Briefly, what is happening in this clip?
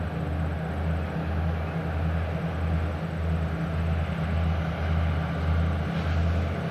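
Norfolk Southern freight train's diesel locomotives passing.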